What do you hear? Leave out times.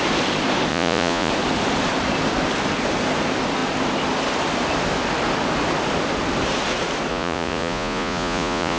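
Rough surf and breaking waves churning through an inlet, with wind on the microphone, a few louder surges of crashing water and a faint steady low hum underneath.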